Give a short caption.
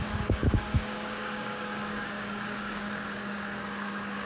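Small USB desk fan running with a steady, quiet motor hum and whir.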